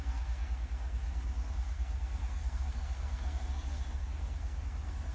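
1978 Dodge Street Van's engine idling with a steady low rumble.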